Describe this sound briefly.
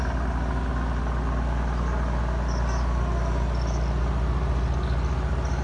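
A motor running steadily with a low, even hum that holds unchanged throughout.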